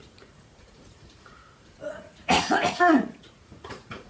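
A person coughing, two quick coughs a little past halfway through, against quiet room tone.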